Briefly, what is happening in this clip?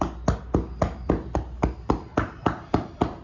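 Percussive massage.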